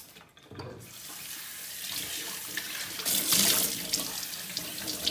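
Water running from a tap, coming on about a second in and cut off after about four seconds, loudest in the middle.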